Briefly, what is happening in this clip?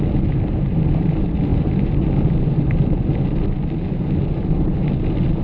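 Steady, loud rumbling noise of a mountain bike being ridden on a trail: wind buffeting the camera microphone together with the tyres rolling over the ground.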